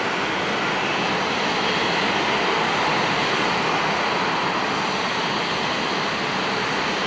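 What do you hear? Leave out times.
Jet engines of a Japan Airlines Boeing 737-800 (CFM56 turbofans) as it rolls down the runway: steady loud jet noise.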